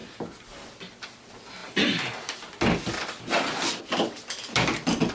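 Handling noise on a table: a rifle with its sling being picked up and handled, with several sharp knocks and papers rustling.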